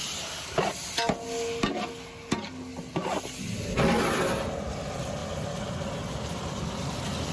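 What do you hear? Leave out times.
Chicken cooking in a large aluminium pot.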